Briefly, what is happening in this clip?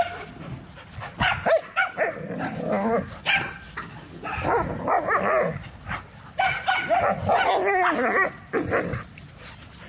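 Puppies barking during rough play, in short irregular bursts with brief lulls between.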